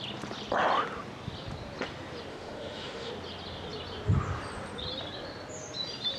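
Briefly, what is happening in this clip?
Small birds chirping on and off.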